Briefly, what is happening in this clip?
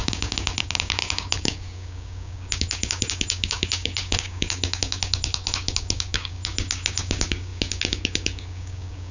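Fingers and a small handheld tool scratching and tapping on a foam-covered microphone close up, making a dense, fast crackle of clicks.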